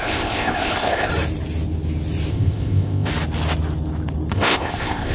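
Spinning reel being cranked, its handle and rotor whirring as line is wound in, over a steady low hum. A sharp knock about four and a half seconds in.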